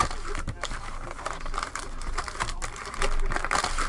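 Foil-wrapped trading card packs crinkling and rustling as they are pulled out of a hobby box and handled, with a sharp click just after the start and louder rustling near the end.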